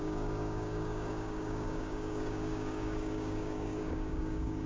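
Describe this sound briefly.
1982 Honda Silver Wing's 500 cc 80-degree V-twin running at highway speed in top gear, holding a steady high-revving drone that the rider calls kind of screaming at those speeds. It is heard from the rider's seat, with wind rushing over the microphone.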